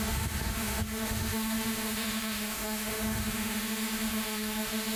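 Hexacopter's six electric motors and propellers running in a steady whine as it descends to land.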